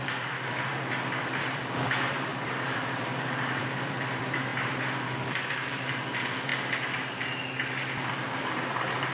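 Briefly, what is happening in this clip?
Kraft paper machine running in the mill hall: a steady loud machine noise with a constant low hum under it and a dense rattle of small ticks and knocks.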